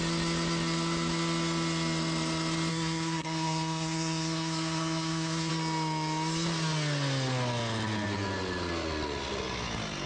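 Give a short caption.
Two-stroke petrol cut-off saw (a Stihl saw) cutting steel.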